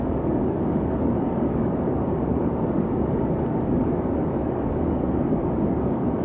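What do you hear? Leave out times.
Jet airliner cabin noise: a steady, even rush of engine and air noise, deep and without change.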